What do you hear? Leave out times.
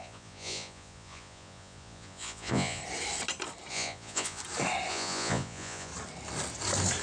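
Handling noise from hands working on a rifle scope and the mount of a scope light and laser kit.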